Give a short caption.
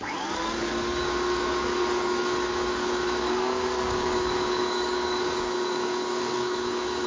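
Top Tech pressure washer running, its motor and pump humming steadily under the hiss of the water jet on paving slabs.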